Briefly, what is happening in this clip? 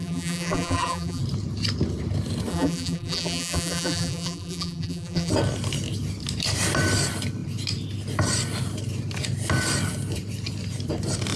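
Silicone spatula stirring and scraping thick cake batter around a stainless steel mixing bowl as flour is mixed by hand into creamed butter, in irregular strokes with occasional sharper knocks against the bowl.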